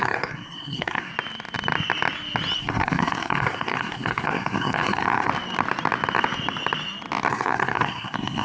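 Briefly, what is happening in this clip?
Fireworks going off overhead: a dense run of sharp cracks and pops that comes in waves, with short lulls between volleys.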